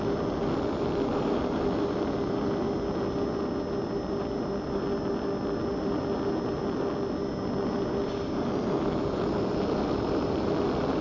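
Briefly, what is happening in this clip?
Twin-engine RC plane in flight, heard from its onboard camera: a steady rush of airflow mixed with the hum of its motors and propellers.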